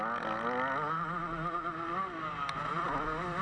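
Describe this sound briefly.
KTM 150 SX two-stroke motocross engine ridden hard, its pitch climbing and dropping again and again as the rider works through the gears, with brief dips where the throttle is shut.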